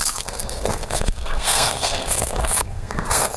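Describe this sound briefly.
Close-miked eating: crunching bites into crispy breaded fried chicken, and chewing and slurping of thick sauced noodles, in dense clicky bursts throughout.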